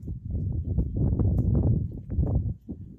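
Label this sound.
wind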